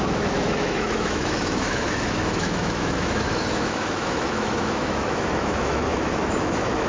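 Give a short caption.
Go-karts running on an indoor track: a loud, steady drone.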